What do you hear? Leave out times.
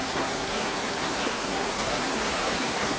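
Steady rush of a waterfall pouring into a rock pool in a stream gorge.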